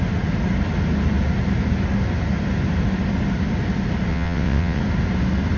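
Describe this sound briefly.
Steady hum of a car idling with its heater fan blowing, heard from inside the cabin while it warms up in the cold.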